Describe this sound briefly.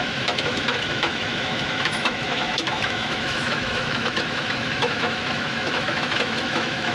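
Steady rain falling, with many close drops pattering and ticking at irregular intervals.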